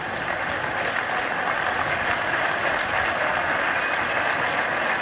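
Large audience applauding, a dense, steady clapping that grows louder over the first couple of seconds.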